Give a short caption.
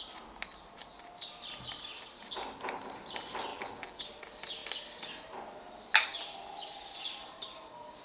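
Small birds chirping faintly in the background.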